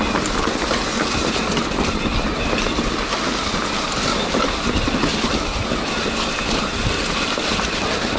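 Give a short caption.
Mountain bike rolling over rough trail ground, with a steady rumble of tyres and many small irregular rattles and knocks from the bike.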